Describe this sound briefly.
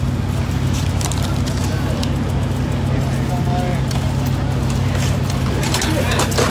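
A steady low hum of outdoor street background.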